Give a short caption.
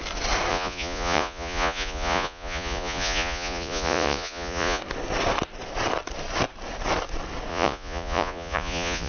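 Close-miked crunching and chewing of chunks of freezer frost ice, a dense, continuous run of crisp crunches.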